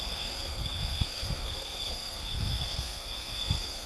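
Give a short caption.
Steady insect chorus: two high, even drones at slightly different pitches.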